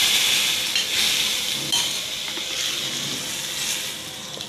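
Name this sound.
sizzling oil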